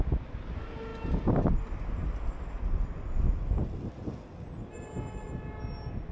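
Street traffic in a strong wind: gusts buffet the microphone unevenly, and a vehicle horn sounds briefly, then again for about a second and a half from around five seconds in.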